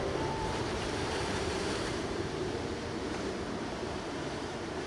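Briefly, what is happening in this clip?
Sea waves breaking on rocks and washing across a flat rock shelf: a steady rushing surf noise.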